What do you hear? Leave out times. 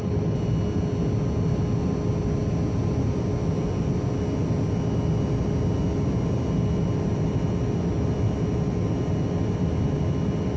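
Cabin noise of a twin-engine jet airliner climbing after takeoff.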